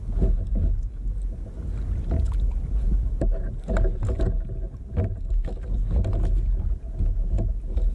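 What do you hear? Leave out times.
Sea water slapping and sloshing against a plastic sit-on-top kayak's hull, with wind buffeting the kayak-mounted microphone into a heavy low rumble. Scattered knocks and clicks from fishing rod and gear being handled on the deck.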